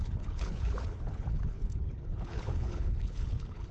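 Wind buffeting the microphone in a fluctuating low rumble, with lake water lapping and a few brief splashes around a capsized kayak and the side of an inflatable raft.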